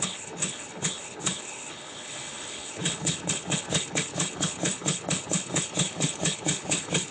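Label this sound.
model steam engine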